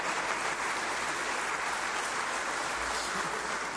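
Steady applause from a large seated crowd of parliamentarians clapping together.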